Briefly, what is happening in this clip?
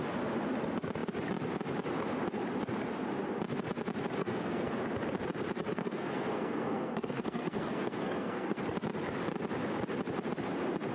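Aerial fireworks display: a dense, unbroken barrage of shell bursts and crackling, the bangs coming too fast to tell apart.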